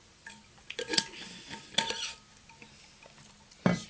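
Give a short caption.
Hands handling small hard objects on a floor.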